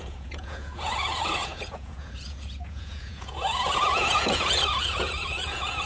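Electric motor of a Carson Mega Duster 1:10 RC monster truck whining as it drives over sand, rising in pitch about three and a half seconds in as it speeds up, with a sharp knock about a second later.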